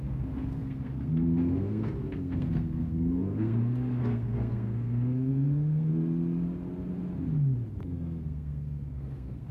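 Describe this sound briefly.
BMW 318 engine heard from inside the cabin, revving up and falling back again and again as the throttle is applied and lifted.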